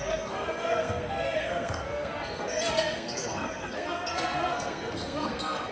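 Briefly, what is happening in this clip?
Basketball dribbled on a wooden gym floor during live play, amid overlapping voices of spectators and players calling out, all echoing in a large gym.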